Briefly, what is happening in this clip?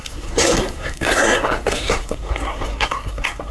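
Close-up eating sounds of a person biting, tearing and chewing braised beef knuckle (cow's kneecap meat and gristle), a dense, irregular run of sharp little clicks and wet mouth sounds.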